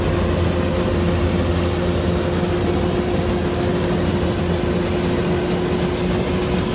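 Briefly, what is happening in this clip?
Kubota DC-105X combine harvester's diesel engine running steadily: a constant low drone with a few steady whining tones above it.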